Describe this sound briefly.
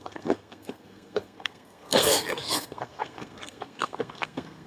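Close-up chewing and crunching of crispy fried tempe, picked up by a clip-on microphone.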